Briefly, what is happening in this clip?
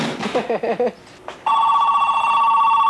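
A telephone ringing.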